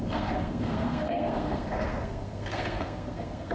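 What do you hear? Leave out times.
A few handling knocks as a plastic touchless soap dispenser is turned upright and set down on a wooden table.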